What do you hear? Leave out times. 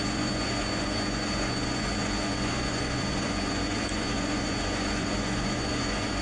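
Steady hum of running refrigeration machinery in an ice-cream workshop, with a constant high whine over it.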